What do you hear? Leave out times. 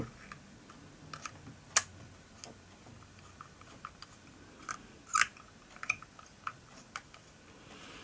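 Small screws being driven with a precision screwdriver into the neck parts of an Iron Man Mark III model kit: scattered light clicks and ticks of tool and parts.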